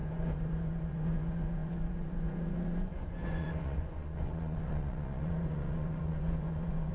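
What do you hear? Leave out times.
Porsche 911 GT3 RS's naturally aspirated flat-six heard from inside the cabin on track, over low road and wind rumble.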